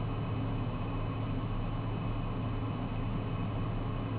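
Socata TBM 910's Pratt & Whitney PT6A turboprop engine idling on the ground, a steady drone with a low hum, heard inside the cockpit.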